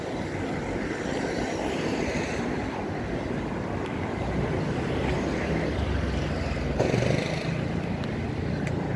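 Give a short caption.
City street traffic.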